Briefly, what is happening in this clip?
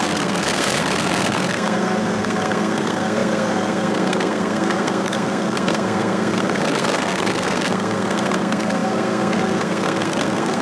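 Drifter ultralight aircraft's two-stroke engine running steadily at cruise power in flight, its propeller drone holding one pitch throughout.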